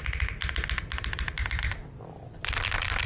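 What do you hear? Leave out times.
Typing on a Class65 custom mechanical keyboard built plateless with Durock POM switches: rapid runs of key clacks, broken by several short pauses.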